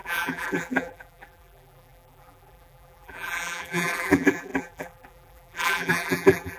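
A man laughing breathily in three bursts, each a quick run of pulsed breaths.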